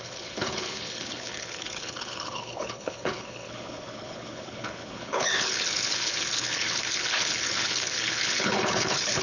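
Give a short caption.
Vegetables sizzling in a miniature aluminium wok while a wooden spatula stirs them, scraping and tapping against the pan.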